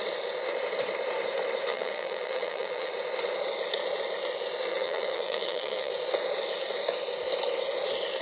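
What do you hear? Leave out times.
Steady rain falling, an even patter that does not let up.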